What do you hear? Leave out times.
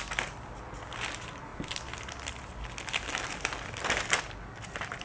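Clear plastic bag crinkling and crackling as a plastic kit sprue is slid out of it.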